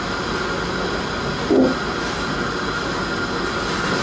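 Steady hiss of a lit gas hob burner heating a glass saucepan of water and herb, with one brief low sound a little under two seconds in.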